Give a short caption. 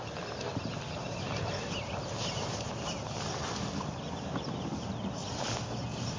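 Outdoor ambience of many small birds chirping in quick, repeated short notes over a steady low background rumble.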